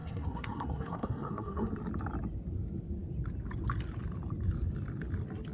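Hot coffee pouring in a thin stream from a glass Chemex carafe into a cup for the first two seconds or so, followed by a few light clicks and drips.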